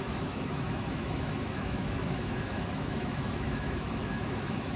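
Steady running noise of a powered-up hydraulic high-frequency welding machine: an even low hum with a hiss over it, with no press strokes or changes.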